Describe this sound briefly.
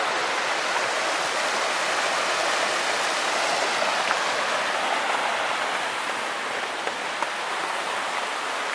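River rapids.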